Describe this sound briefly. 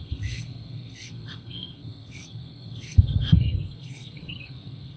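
Nestlings begging.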